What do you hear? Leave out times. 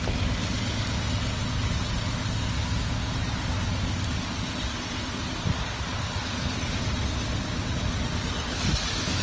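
Distant diesel freight locomotives working under throttle, a steady low rumble.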